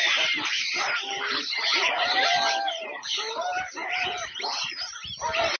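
A troop of baboons calling: many short overlapping calls in quick succession. The sound cuts off suddenly just before the end.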